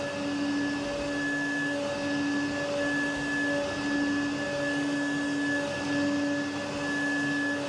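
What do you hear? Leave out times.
Upright vacuum cleaner running with a steady whine.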